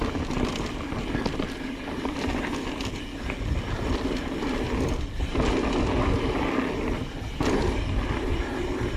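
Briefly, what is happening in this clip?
Mountain bike descending a rough, rocky trail at speed: a continuous rattle and clatter of tyres, chain and frame over rocks and roots.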